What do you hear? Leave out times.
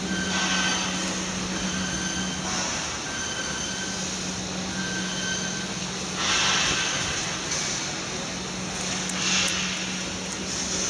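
EFKP-1500 foam splitting machine running with a steady mechanical hum and rattle while slicing sheets of EVA/PE foam, with a few brief swells of hiss.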